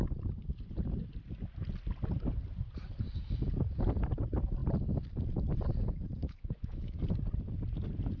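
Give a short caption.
Wind buffeting the camera's microphone: a loud low rumble that swells and drops in gusts.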